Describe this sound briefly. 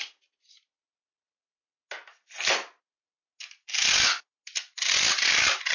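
Small magnetic balls clicking and clacking together as sheets of them are handled, snapped into place and joined. The sounds come in bursts of sharp clicks and rattles with short silent pauses between them.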